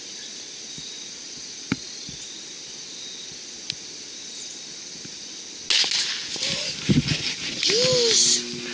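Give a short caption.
Steady chirring of insects over a quiet field.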